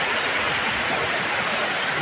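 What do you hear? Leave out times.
Steady hiss of wind and rough sea surf on an open beach, even in level, with no distinct events.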